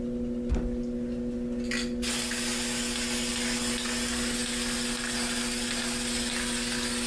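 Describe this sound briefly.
Aerosol spray paint can spraying onto a canvas in three long hissing bursts.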